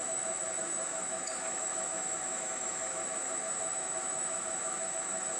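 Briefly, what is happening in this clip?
Metal lathe running steadily at low speed while a cutter turns the steel pole piece of a loudspeaker magnet. An even machine whine with a thin high tone held above it.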